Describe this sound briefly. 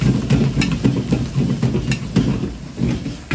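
Stir-frying rice in a wok with a metal ladle: the ladle clanks and scrapes against the wok while the rice sizzles.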